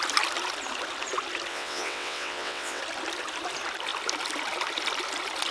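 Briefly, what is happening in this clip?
Shallow stream running over rocks, with small splashes and sloshes from hands rinsing food in the water.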